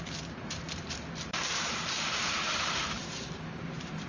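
Large prawns salt-grilling on hot salt: scattered crackling pops, then about one and a half seconds in a sudden loud hissing sizzle that fades after a couple of seconds.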